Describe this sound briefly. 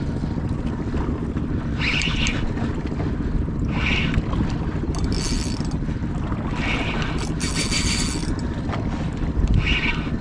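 Wind on the microphone and water noise aboard a small boat while a fish is pumped and wound in on rod and reel.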